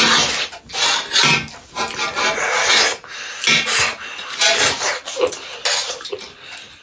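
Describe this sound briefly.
Spoons clinking and scraping against metal plates as several people eat, in scattered short clicks and scrapes.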